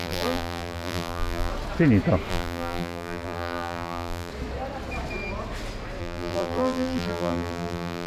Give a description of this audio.
“Outdoor market in the square at the time of covid19” Soundwalk, Chapter LIV of Ascolto il tuo cuore, città. I listen to your heart, city. Thursday April 23rd 2020. Shopping in the open air square market at Piazza Madama Cristina, district of San Salvario, Turin, fifty four days after emergency disposition due to the epidemic of COVID19. Start at 11:27 a.m., end at h. 11:59 a.m. duration of recording 22’10”, The entire path is associated with a synchronized GPS track recorded in the (kml, gpx, kmz) files downloadable here: